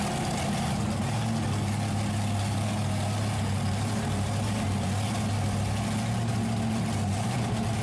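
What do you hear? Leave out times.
Monster truck engines idling loudly and steadily with a deep, even low note.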